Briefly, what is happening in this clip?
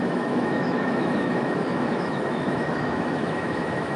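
Airbus A320 jet engines running as the airliner rolls along the runway.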